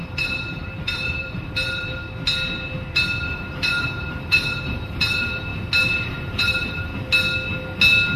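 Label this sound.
locomotive bell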